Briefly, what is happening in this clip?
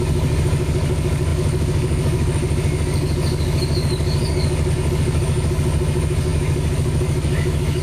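Class M9 diesel-electric locomotive idling while standing at the platform, its engine a loud, steady low hum that does not change in pitch.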